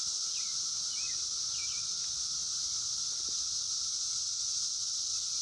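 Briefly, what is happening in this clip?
Chorus of Brood X 17-year periodical cicadas.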